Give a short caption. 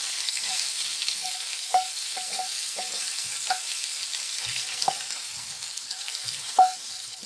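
Hot oil sizzling in a frying pan of cubed beef liver just taken off the heat, with irregular sharp knocks of a wooden spatula against the pan as the pieces are scraped out onto a plate.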